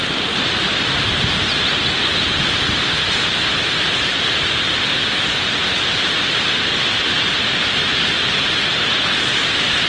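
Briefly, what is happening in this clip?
Steady hiss of flowing river water, with low rumbling bumps on the microphone a few times.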